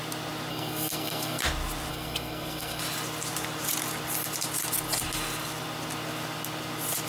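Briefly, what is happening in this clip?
Trading cards being handled and sorted: scattered light clicks and rustles.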